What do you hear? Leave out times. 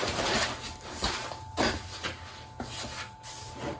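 Cardboard flaps and a black foam packing insert being handled and pulled out of a shipping box: rustling and scraping, with a few sharp knocks.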